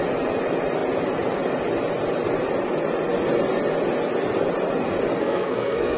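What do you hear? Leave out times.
Chaoba 2800 hand-held hair dryer running steadily, its fan blowing a constant rush of air onto hair.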